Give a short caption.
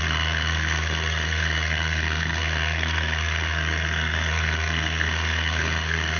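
Farm tractor engine running at a steady speed while the tractor drives down the road, its note unchanging throughout.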